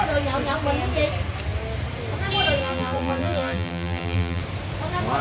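People talking in short stretches over a steady low rumble.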